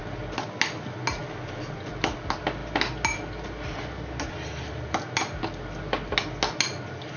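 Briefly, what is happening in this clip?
Metal spoon stirring a thick avocado-and-mayonnaise mixture in a glass bowl.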